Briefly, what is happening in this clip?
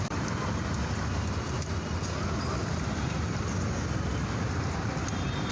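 Steady road traffic noise: a constant low rumble with a hiss over it, with no single event standing out.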